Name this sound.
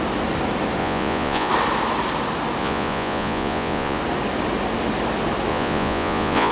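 tennis racket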